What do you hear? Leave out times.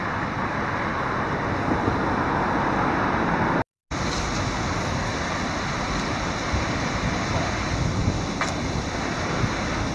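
Steady outdoor noise of wind on the microphone and rushing river water, with a low hum of road traffic.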